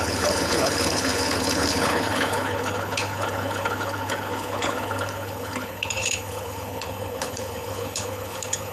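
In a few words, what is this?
metal lathe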